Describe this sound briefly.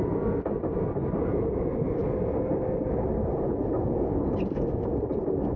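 Running sound inside a Tokyu 9020-series electric commuter car with a Mitsubishi inverter drive, travelling between stations: a steady rumble of wheels on rail under a motor tone.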